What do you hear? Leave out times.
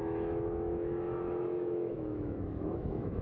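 Chevy Pro Truck race truck's engine running hard under acceleration.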